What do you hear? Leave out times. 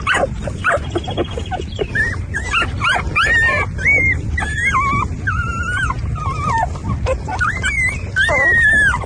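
Newborn puppies squeaking and whining while they nurse: many short, high-pitched arching cries, one after another, with scattered clicks between them.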